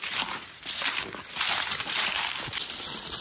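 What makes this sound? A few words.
grass fire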